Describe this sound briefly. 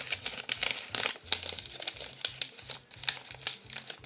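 Thin orange wrapping paper crinkling and rustling in many quick, irregular crackles as hands unwrap a small gift packet.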